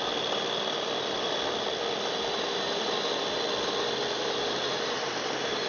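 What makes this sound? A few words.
electric mixer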